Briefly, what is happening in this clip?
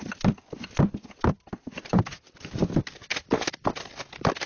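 Loaded steel wheelbarrow with cut stone blocks being pushed over rough, stony ground.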